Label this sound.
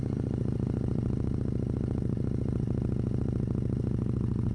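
motorcycle engine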